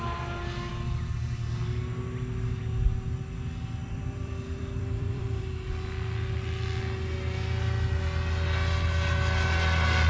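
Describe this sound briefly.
Radio-controlled helicopter in flight, giving a steady multi-tone hum.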